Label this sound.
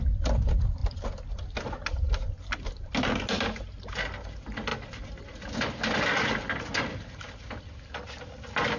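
tool blows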